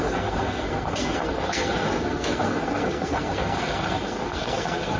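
A pot of chicken steaming and simmering on the stove, a steady bubbling hiss, with three short sharp clicks in the first half.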